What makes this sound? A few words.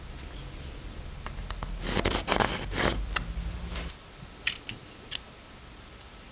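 pencil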